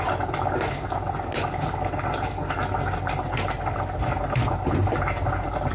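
Cassava leaf sauce simmering in a stainless steel pot on an electric hob: steady low bubbling with scattered small pops. A few soft knocks sound through it, the loudest near the end.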